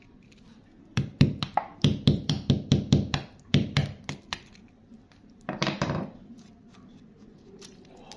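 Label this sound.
stick tapping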